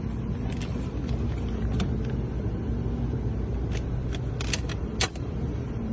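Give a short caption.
1979 Chevrolet Caprice engine idling steadily, heard from inside the cabin.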